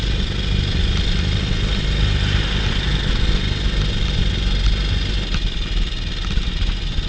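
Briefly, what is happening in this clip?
BSA C15 Star motorcycle's 250 cc single-cylinder four-stroke engine running under way on the road.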